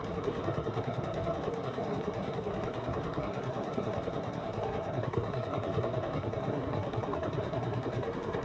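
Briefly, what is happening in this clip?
Singer Confidence 7640 sewing machine stitching a one-step bar tack buttonhole at a steady speed: a fast, even rattle of needle strokes over a steady motor whine.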